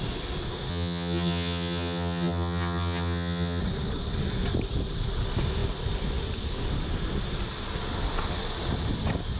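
Wind rushing over the microphone of a handlebar-mounted camera on a moving bicycle, a steady rumble with a higher hiss of tyres on the road.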